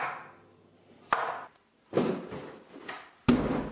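Chef's knife chopping vegetables on a wooden cutting board: slow single chops, each a sharp knock of the blade on the board, the later knocks heavier and louder.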